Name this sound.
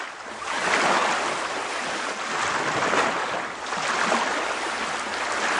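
ocean waves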